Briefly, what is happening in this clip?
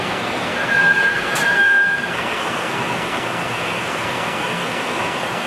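Metro-North electric multiple-unit commuter train rolling past at close range.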